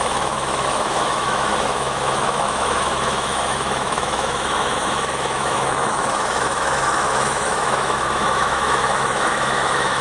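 Light single-engine helicopter running on the ground with its rotor turning: a steady, unbroken engine and rotor noise with a thin high whine over it.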